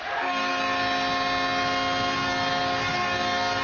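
Loud, steady multi-note horn chord sounding for about three and a half seconds, then cutting off suddenly.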